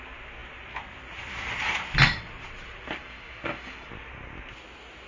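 Plastic crates of glass soft-drink bottles being shifted: a short scrape builds up and ends in one loud knock about one and a half seconds in, followed by a few lighter knocks and bottle clinks.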